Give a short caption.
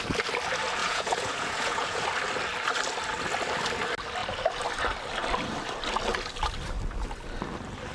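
A stream of water pours onto a heap of mixed dals (urad, moong and chana) while a hand churns through them, splashing and sloshing steadily.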